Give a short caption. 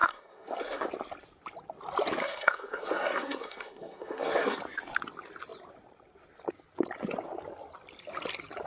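Wading through shallow marsh water and reeds.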